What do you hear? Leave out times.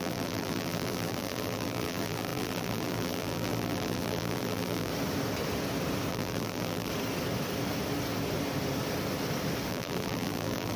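Steady roaring rush of flame and hot gas blowing out at a blast furnace taphole past the taphole machine, with a faint low hum underneath.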